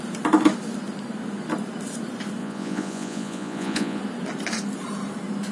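A steady low hum with a few light clicks and taps from handling the craft plate, the loudest a quick double click about half a second in.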